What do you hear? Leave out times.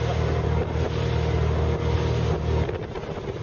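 A motorboat's engine runs steadily with a low drone while wind buffets the microphone.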